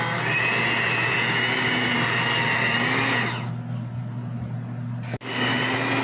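Electric hand mixer running steadily with a whine, its beaters whipping cream in a stainless steel bowl. The sound drops away a little past halfway and comes back abruptly at full level about two seconds later.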